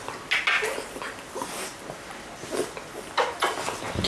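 Small dog licking and snuffling at a person's face up close: a handful of short, soft sniffs and licks scattered through the quiet.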